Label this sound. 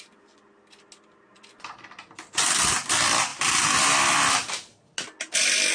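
impact wrench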